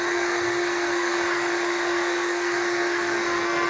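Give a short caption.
Shop vac running steadily, pulling sawdust up its hose through a Dust Deputy cyclone separator: a constant motor whine over rushing air.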